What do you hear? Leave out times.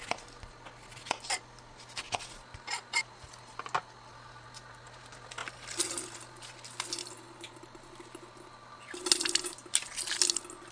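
Kitchen work sounds over a steady low equipment hum: repeated knocks and taps of gloved hands, food and a knife on plastic cutting boards.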